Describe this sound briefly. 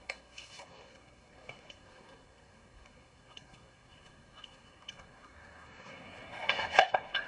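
Light metallic clicks of engine parts and fasteners being handled.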